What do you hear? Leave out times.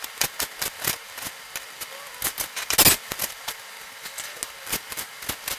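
Chef's knife slicing through a slab of lardo and tapping on a plastic cutting board: a run of soft, irregular taps.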